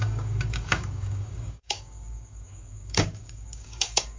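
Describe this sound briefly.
Scattered sharp clicks and light knocks as a split air-conditioner circuit board and its wires are handled and set down on a workbench.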